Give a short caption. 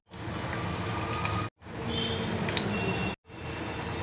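Hot oil sizzling steadily as batter-coated slices of banana flower deep-fry in a kadai, broken by four brief silent gaps where the clip is cut.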